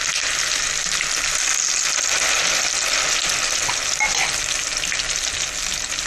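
Hot oil and sesame seeds sizzling in a frying pan around a layer of freshly poured handvo batter, a steady hiss broken by scattered small pops and crackles.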